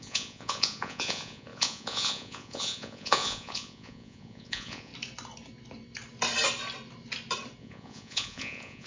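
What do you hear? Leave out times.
Metal spoon and chopsticks clinking and scraping against a stainless steel bowl while eating, in many short, irregular clicks.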